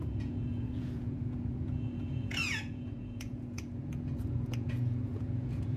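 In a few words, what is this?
parakeet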